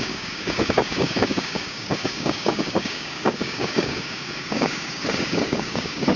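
Car driving along a rain-soaked road, heard from inside the car: a steady hiss of tyres on water and rain, broken by irregular dull thumps several times a second.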